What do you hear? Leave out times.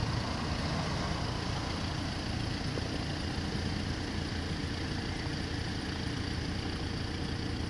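Steady low rumble of an idling road vehicle's engine.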